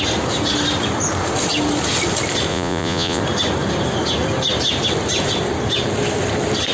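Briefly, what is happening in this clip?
Birds chirping quietly.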